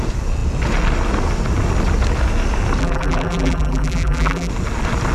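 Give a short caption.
Wind buffeting a GoPro's microphone, together with the tyre and frame noise of a Bird Aeris 145 full-suspension mountain bike riding fast down a bike-park trail. The noise is loud and continuous.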